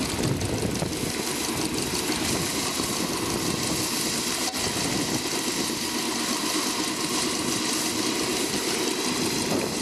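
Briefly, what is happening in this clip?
Live steam miniature locomotive modelled on ET&WNC #12 'Tweetsie' running at speed: rapid steam exhaust beats blended with wheels running on the rails, a loud, steady noise throughout.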